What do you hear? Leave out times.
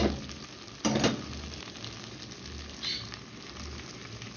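Raw rice sizzling as it fries in oil in a nonstick pan, with a utensil scraping and stirring it against the pan.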